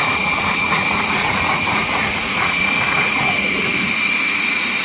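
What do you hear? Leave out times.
Electric kitchen blender running steadily, blending pumpkin with coconut juice, with a constant hum and a high whine.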